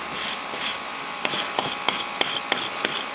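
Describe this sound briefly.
Trousers being worked over on a counter: irregular short clicks and cloth rubbing over a steady background hiss.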